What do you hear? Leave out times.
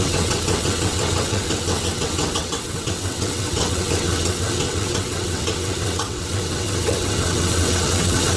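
Homemade Scotch yoke engine being turned over by a belt from a motor, with rapid, irregular sharp pops as it tries to fire.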